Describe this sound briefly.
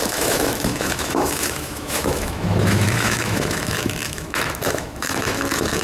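Black plastic postal bag crinkling and tearing as a long parcel is pulled open by hand; the packing tape holds while the plastic pouch rips.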